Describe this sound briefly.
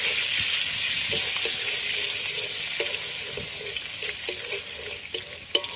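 Anchovies (ikan bilis) sizzling in hot oil in an aluminium wok, frying until a little crispy, while a wooden spatula stirs them and scrapes the pan. The sizzle starts loud and dies down gradually.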